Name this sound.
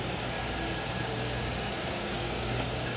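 machinery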